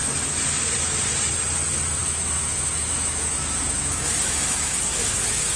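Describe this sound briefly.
Large vertical band saws running in a sawmill: a steady low hum under a high, constant whine from the blades. Short knocks of timber being handled come now and then.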